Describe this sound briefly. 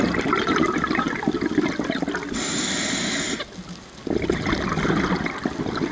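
Scuba regulator breathing underwater.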